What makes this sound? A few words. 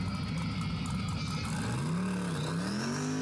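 race car engine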